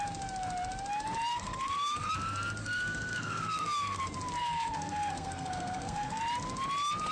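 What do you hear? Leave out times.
Emergency vehicle siren wailing.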